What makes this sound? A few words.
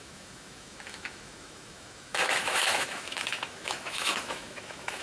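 paper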